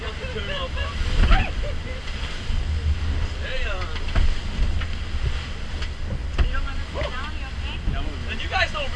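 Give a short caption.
Robalo powerboat pounding through rough seas: a steady low rumble of wind buffeting the microphone and the running boat.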